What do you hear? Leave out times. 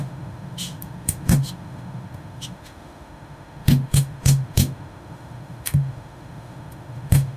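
LEGO bricks being handled and snapped together: irregular sharp plastic clicks.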